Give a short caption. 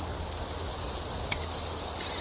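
Chorus of cicadas singing, a steady high-pitched buzz.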